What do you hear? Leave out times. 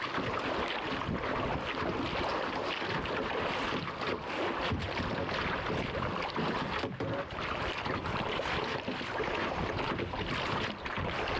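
Wind buffeting the microphone, mixed with choppy lake water splashing against a kayak's hull.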